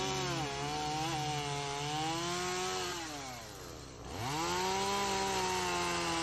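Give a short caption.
Gas chainsaw cutting through fallen tree logs in two long cuts, its pitch sagging under load and rising again. After a quieter stretch.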